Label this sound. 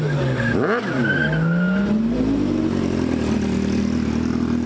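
car engine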